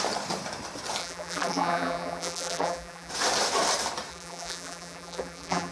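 Intermittent rustling and scuffing noises, each about a second long, with a couple of short sharp knocks.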